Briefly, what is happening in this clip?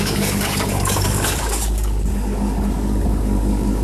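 1952 Ford tractor's four-cylinder engine running steadily at low speed as the tractor drives along pulling a tined rake over gravel.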